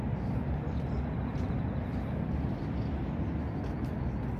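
Steady low-pitched rumble of open-air background noise, with no speech.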